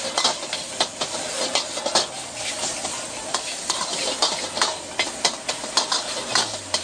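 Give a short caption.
Egg fried rice sizzling in a wok while a metal ladle scrapes and clacks against the wok in quick, repeated strokes.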